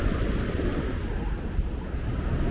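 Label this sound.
ocean waves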